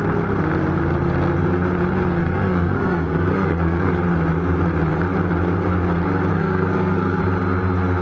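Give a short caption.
Motor and propeller of a small model aircraft, heard from its onboard camera.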